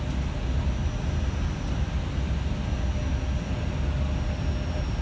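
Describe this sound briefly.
Steady in-flight cockpit noise of an Airbus A318 on final approach: a dense, even rumble of airflow and engine noise, heaviest in the low end. A faint thin high tone comes and goes above it.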